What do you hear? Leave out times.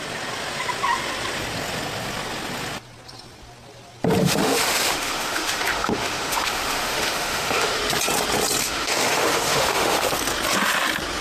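Water splashing and pouring, with many sharp clinks and knocks of ice and tubs.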